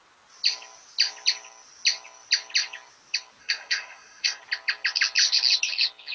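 Bat echolocation clicks, ultrasound brought down to audible pitch, heard as short downward-sweeping chirps at about two a second. From about four and a half seconds in they crowd into a dense rapid run as the bat closes on a Bertholdia trigona tiger moth, which emits its own clicks.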